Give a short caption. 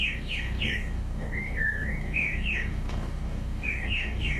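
A caged songbird chirping: repeated runs of three to five quick bright chirps alternating with short warbling slides, over a steady low hum.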